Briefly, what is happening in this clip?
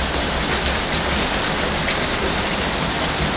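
Steady rain falling, an even hiss of drops that holds at one level throughout.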